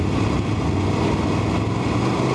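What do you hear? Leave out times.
Dirt modified race car's V8 engine running hard under racing throttle, heard from inside the cockpit. Its pitch climbs and falls as the throttle opens and closes.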